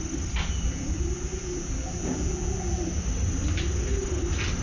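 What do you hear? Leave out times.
A few sharp metal clicks as the lever and oil feed of a homemade waste-oil stove are handled.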